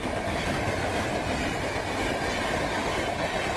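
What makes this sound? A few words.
train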